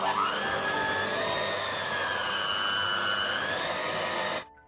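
Electric hand mixer running with its beaters in cake batter: it spins up at the start into a steady high whine, the pitch wavering slightly, then cuts off sharply just before the end. This is the batter being beaten until fluffy.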